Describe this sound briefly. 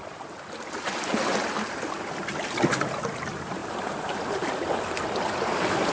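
Sea waves washing on a shore.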